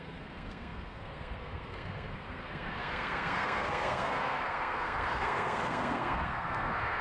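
Road traffic heard from a bicycle: a steady low wind rumble on the camera microphone, with vehicles passing close by that swell and fade about three and a half and five and a half seconds in.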